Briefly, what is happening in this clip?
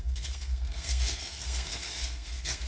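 Rustling and handling of cardboard and paper packaging.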